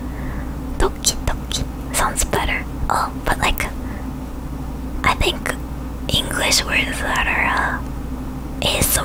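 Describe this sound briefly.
A woman whispering softly close to the microphone, with many small clicks scattered through it.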